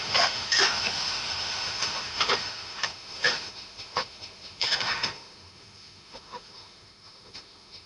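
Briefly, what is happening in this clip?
Stir-fried beef and vegetables sizzling in a frying pan, with irregular sharp clicks and scrapes of a metal spatula against the pan as it stirs.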